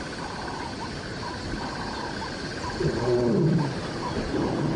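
A lioness calling: one low, moaning call about three seconds in that falls in pitch. Behind it runs a steady chorus of insects.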